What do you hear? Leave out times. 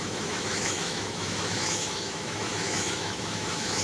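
Silage round baler-wrapper running, turning a round bale in stretch film.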